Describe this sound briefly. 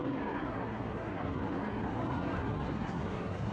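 Jet airliner engines at take-off power.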